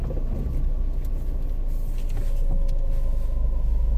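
A car being driven: a steady low rumble of engine and road noise, with a faint steady hum that comes up slightly after about two and a half seconds.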